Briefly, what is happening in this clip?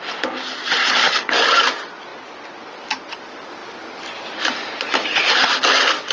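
Stihl KM130R 4-Mix engine being pulled over on its recoil starter rope: two pulls.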